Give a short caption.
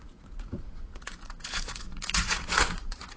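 Foil trading-card pack wrappers crinkling and rustling as packs are handled and stacked, in several short bursts.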